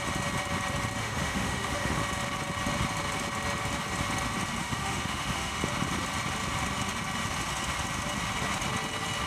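KitchenAid stand mixer running steadily at speed, its wire whisk beating stiff egg whites and sugar into meringue. An even motor hum with a few steady tones over the whirr of the whisk in the bowl.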